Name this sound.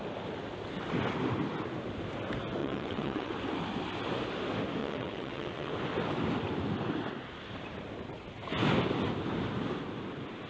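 ocean waves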